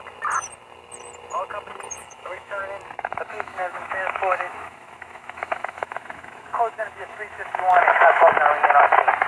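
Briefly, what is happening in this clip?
Audio from a vintage Hallicrafters tube shortwave receiver being tuned across the band. Steady static hiss, with faint, garbled voices and short whistling tones that slide in pitch, coming and going as the dial moves past signals.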